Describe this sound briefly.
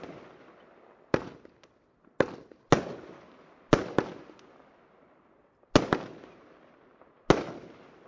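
Argento Feuerwerk 'Valentin' 30 mm fan cake firing its comet shots in a slow sequence.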